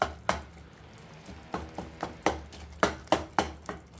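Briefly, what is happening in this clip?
Spatula knocking and scraping against the bottom of an aluminium pot as whole tomatoes are mashed into simmering minced meat.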